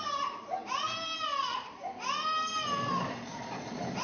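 A baby crying hard, about three long wails in a row, each rising and then falling.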